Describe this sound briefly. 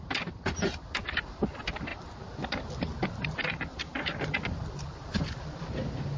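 Small metal screws and parts clicking and clinking as they are taken out of a plastic tailgate trim panel and handled. There are knocks on the panel.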